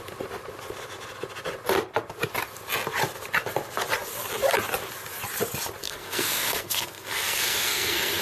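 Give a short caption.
Cardboard box and polystyrene foam insert of a diecast model being handled.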